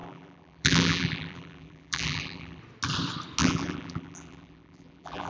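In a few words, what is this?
thuds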